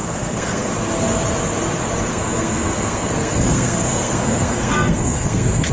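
Wind buffeting the microphone in a low, uneven rumble, with a couple of faint clicks near the end.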